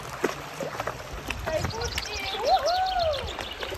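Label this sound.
river water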